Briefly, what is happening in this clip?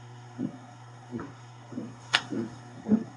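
Steady low electrical hum.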